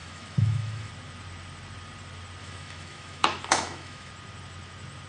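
A dull low thump about half a second in, then two sharp clicks in quick succession a little after the middle, over a steady low electrical hum: knocks and clicks from handling a marker at a whiteboard.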